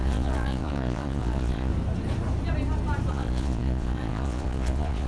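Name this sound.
ferry engine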